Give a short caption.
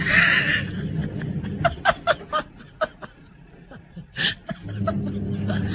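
A person snickering softly in a run of short, quick bursts of laughter, over a steady low hum.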